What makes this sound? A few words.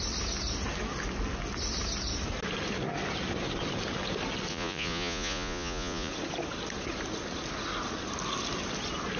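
bird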